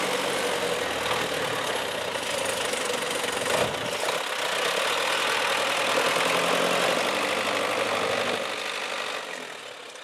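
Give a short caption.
MTZ-82.1 tractor's diesel engine running while it pulls a plough through wet soil.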